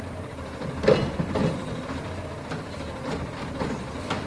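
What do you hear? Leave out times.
Front-loading garbage truck's diesel engine running steadily, with sharp metallic clanks and bangs from the truck's body and loader gear about half a dozen times.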